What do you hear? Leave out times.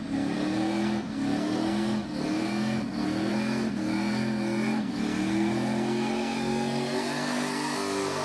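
Car engine revved hard and held at high revs during a burnout.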